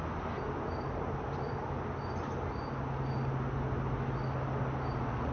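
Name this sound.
cricket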